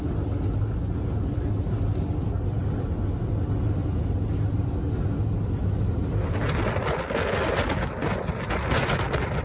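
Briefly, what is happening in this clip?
Steady low rumble of road noise inside a moving car driving on a highway.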